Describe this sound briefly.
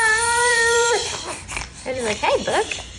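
A five-month-old baby crying.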